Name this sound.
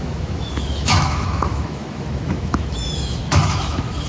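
tennis ball machine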